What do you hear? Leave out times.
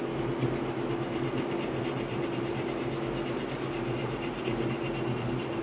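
Wooden comb drawn through short hair and scratched over the scalp: a faint, soft scratching, over a steady low hum.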